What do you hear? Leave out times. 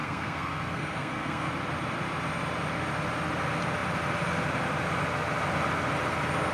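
New Holland T7.245 tractor's six-cylinder diesel engine running steadily under load while pulling a reversible plough through the soil.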